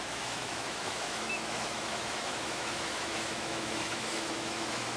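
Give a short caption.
Steady rush of wind and spray on board a cruiser running fast through chop, with the low drone of the motorboat engines underneath.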